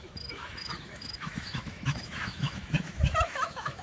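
A beagle puppy running and bounding on grass, its paws making quick irregular thuds that are loudest a little past three seconds in.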